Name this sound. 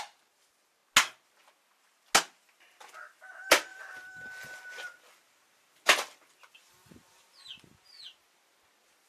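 knocks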